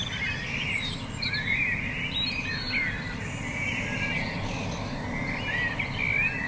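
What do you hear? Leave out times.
Spring dawn chorus: many birds singing at once, their songs and calls overlapping without a break, over a low steady background rumble.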